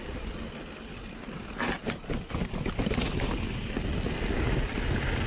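Wind buffeting the microphone of a mountain bike riding down a rough dirt trail, with a cluster of rattles and knocks about two seconds in as the bike jolts over the ground.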